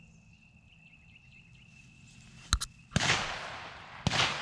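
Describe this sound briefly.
A sharp crack.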